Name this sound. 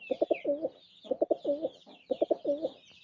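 pigeon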